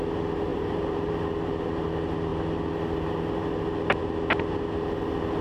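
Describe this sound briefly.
Diamond DA40 single-engine aircraft's engine and propeller droning steadily at a constant pitch, heard inside the cockpit.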